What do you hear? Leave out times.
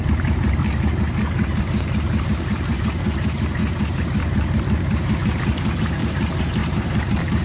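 Shaking table separating gold sand: a steady machine drone from its running drive, with water washing across the deck.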